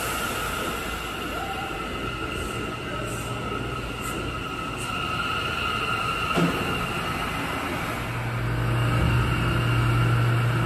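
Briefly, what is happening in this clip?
R179 subway train pulling out of an underground station, with a continuous running rumble of wheels on rail and a steady high whine.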